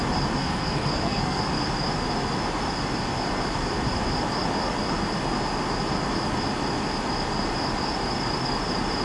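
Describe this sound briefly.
Crickets chirping steadily in a fast, even pulse over a constant low rumbling background.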